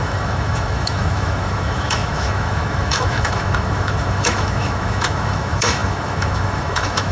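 A few light clicks and knocks from a stepladder being climbed barefoot, scattered a second or so apart, the sharpest about five and a half seconds in, over a steady low outdoor rumble.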